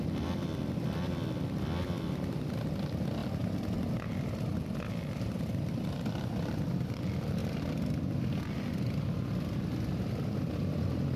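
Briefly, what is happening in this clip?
Several small motorcycles idling together, the riders blipping their throttles so the revs rise and fall again and again.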